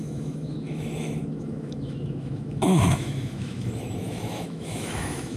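One short, loud nonverbal vocal sound from a man, falling in pitch, about two and a half seconds in, over a faint steady low hum.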